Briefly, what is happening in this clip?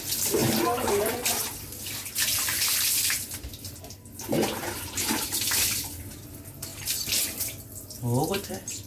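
Water poured from a plastic mug over a wet dog's back and splashing onto the concrete floor, in several separate pours.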